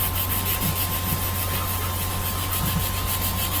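Fine-grade nail file rubbing over a pencil's graphite lead in quick, even scratchy strokes, several a second, filing the lead to a tapered point.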